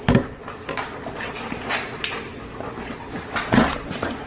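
Dog panting close to the microphone, with a sharp knock about a third of a second in and a heavier thump near the end.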